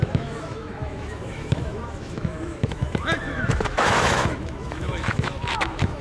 Serridslevvej, København, Danmark - sound of playing basketball.
Sound of playing basketball. Intens bumping of ball like big raindrops. recorded with Zoom h6. Øivind Weingaarde.
Region Hovedstaden, Danmark, 14 July 2022